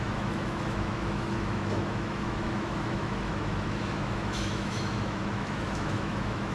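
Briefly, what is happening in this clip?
Steady loud roar of a commercial kitchen's gas burners and ventilation, with a low hum running under it. Paper crinkles now and then as it is pressed into a large aluminium pot.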